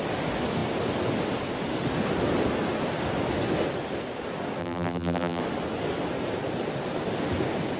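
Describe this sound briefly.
Waves washing in and drawing back.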